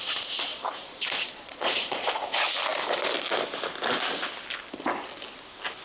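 Irregular clicks, scrapes and rustling of hands handling a foam flying wing, as the LiPo battery is slid a few millimetres back in its bay to shift the centre of gravity.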